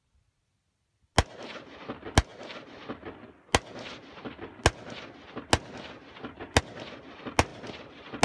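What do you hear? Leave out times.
Rifle gunfire in open desert. First comes a rapid string of about a dozen shots, each rolling into a long echo off the surrounding hills.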